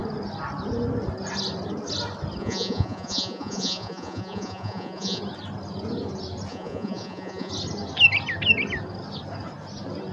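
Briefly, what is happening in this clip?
Birdsong.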